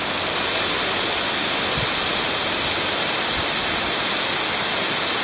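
Waterfall cascading down tiers of granite rock, a steady rushing of water, with two soft low bumps partway through.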